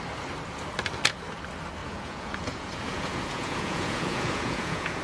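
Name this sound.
wind and surf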